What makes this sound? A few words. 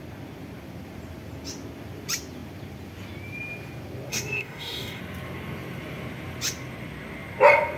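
bird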